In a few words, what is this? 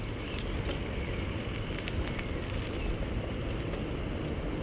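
bicycle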